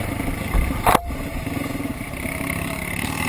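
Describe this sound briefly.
Dirt bike engine heard from the rider's seat, the revs rising and falling as it is ridden along a rough trail, with rattling from the bike.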